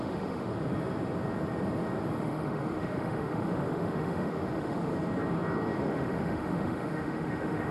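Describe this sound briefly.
Airbus A330-300 airliner's twin jet engines running as it rolls along the runway before takeoff: a steady engine rush with a faint steady whine on top.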